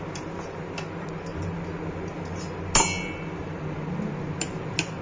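Small clicks and clinks of a metal spoon against steel spice cups and a steel bowl, with one louder, ringing clink about two and a half seconds in.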